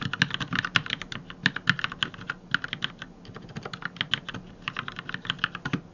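Typing on an Anne Pro 2 mechanical keyboard fitted with NovelKey Cream linear switches lubed with Krytox 205g0: a fast run of keystrokes with a couple of short pauses, stopping about five and a half seconds in.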